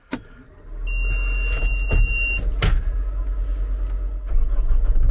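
Skid steer starting up: a click, then a steady high warning beep for about a second and a half as the engine cranks and catches. The engine then runs steadily, with its revs coming up near the end.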